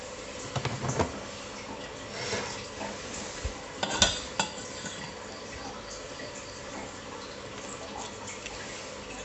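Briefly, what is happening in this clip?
Light clicks and knocks of a circuit board being handled and set down on a workbench: a couple of single ticks.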